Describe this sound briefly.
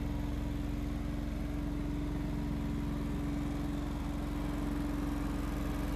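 John Deere 425 lawn tractor's 20 hp liquid-cooled overhead-valve V-twin engine running steadily at a constant speed.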